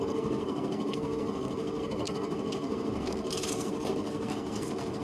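A metal spoon clinking and scraping against a plate a few times during eating, the strongest clink about a third of half a second in. Underneath is a steady mechanical hum of indoor machinery.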